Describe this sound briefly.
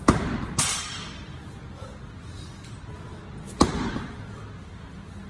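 Slam ball thrown down hard onto a rubber gym floor.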